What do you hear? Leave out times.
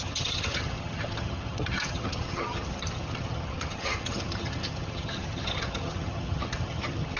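Scattered small clicks and taps of plastic and metal as a hand fits the electrical connectors back onto BMW E90 VANOS solenoids, irregularly spaced, with about a dozen of them, over a faint low steady hum.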